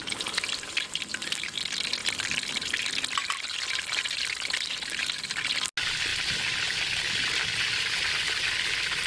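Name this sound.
frying fish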